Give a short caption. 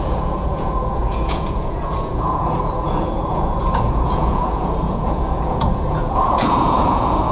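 Racquetball rally: a series of sharp, echoing cracks as the ball is struck by racquets and rebounds off the court walls.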